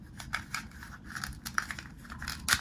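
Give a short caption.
Plastic toy vegetables with Velcro-joined halves being handled.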